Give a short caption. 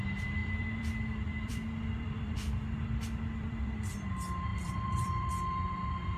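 A steady low mechanical rumble from a running machine, with a hum that wavers slightly in pitch.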